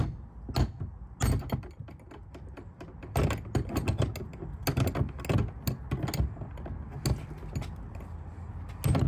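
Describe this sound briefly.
Crowbar hooked in a cheap padlock's shackle, whacked again and again so the lock clanks against the metal hasp.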